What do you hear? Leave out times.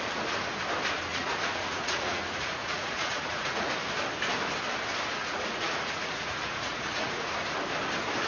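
Steady rain falling on a corrugated metal roof: a dense, even hiss of countless small drop ticks.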